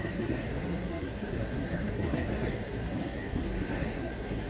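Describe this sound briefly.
BNSF freight train cars, mostly intermodal stack and trailer cars, rolling steadily past at close range: a continuous heavy rumble of steel wheels on rail with rhythmic clickety-clack over the joints.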